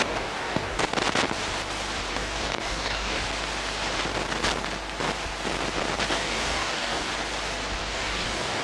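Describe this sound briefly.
Steady hiss with scattered crackles and pops over a low steady hum.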